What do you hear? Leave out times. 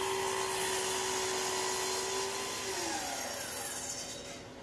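Festool sliding compound miter saw.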